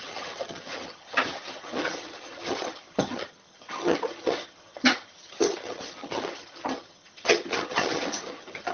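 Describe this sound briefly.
A fabric backpack being handled and packed: irregular rustling and swishing of the bag, with several sharp clicks and knocks against the desk.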